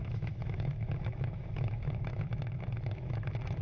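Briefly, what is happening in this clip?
Steady low rumble of wind on the microphone mixed with water rushing and splashing along the hulls of a Prindle 16 catamaran sailing at speed.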